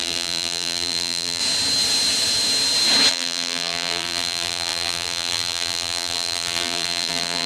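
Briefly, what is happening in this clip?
Fruit juicer's brushed electric motor running steadily at full speed, locked on through a drill's trigger speed switch, with a high steady whine over running noise.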